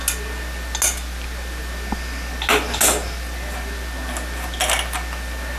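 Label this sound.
sink drain parts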